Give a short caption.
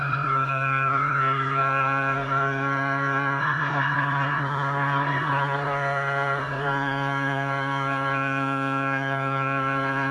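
Turnigy G10 brushless motor spinning a 10x6 propeller at steady throttle, heard loud and close from the camera on board the plane. It makes a constant whine with many overtones, its pitch barely changing.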